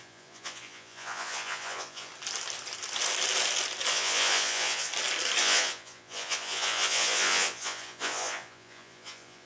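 Clear plastic wrapping rustling and crinkling in several spells as a pistol is drawn out of its bag and handled.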